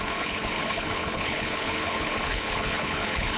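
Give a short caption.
Racing kart engine running hard and steady, heard on board, its pitch rising and falling only slightly, with a haze of wind and track noise over it.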